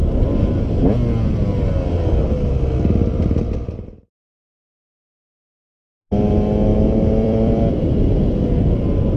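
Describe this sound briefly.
Enduro dirt bike's engine heard from the rider's seat, revving up again and again in rising runs as it shifts through the gears at speed, over a heavy rumble of wind on the helmet microphone.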